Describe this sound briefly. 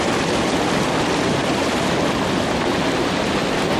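A mountain mudflow of liquid red mud and stones rushing down a stream channel.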